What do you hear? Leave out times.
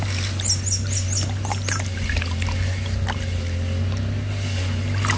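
Hand sloshing and splashing through the shallow water of a small spring pool while groping for crayfish.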